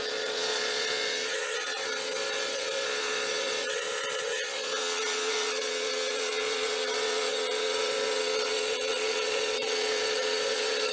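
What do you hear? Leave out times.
Electric scroll saw running steadily, its blade going up and down through a wooden board as it is fed by hand.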